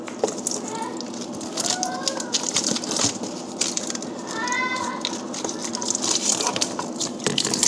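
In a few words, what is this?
handling noise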